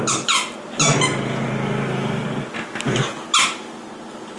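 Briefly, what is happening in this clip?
A dog growling.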